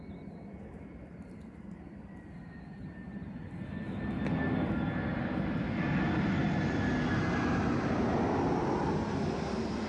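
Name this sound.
vehicle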